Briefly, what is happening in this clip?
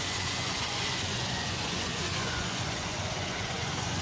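Small motorcycle engine running steadily at low speed while the bike is ridden slowly through tight turns, a low steady hum with other motorcycles running in the background.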